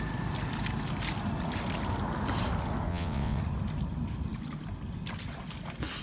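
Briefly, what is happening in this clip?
Low, gusty wind rumble on the microphone.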